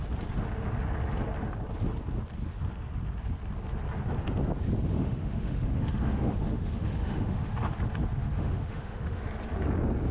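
Wind rushing over the action camera's microphone, with the tyres of a Trek Stache 29+ hardtail mountain bike rumbling over dirt singletrack. Scattered small clicks and rattles from the bike run through it.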